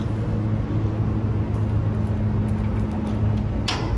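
A steady low machine hum, with two short sharp noises near the end.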